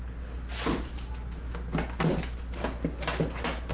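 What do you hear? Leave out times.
Metal tin of an Upper Deck The Cup hockey box being handled and opened: several sharp knocks and clicks as the lid comes off and the tin is moved about.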